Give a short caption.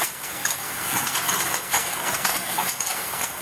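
Glass bottles clinking and rattling against each other as an ultrasonic bottle washing machine's rotary infeed turntable crowds them along, a dense, irregular clatter over the machine's steady low hum.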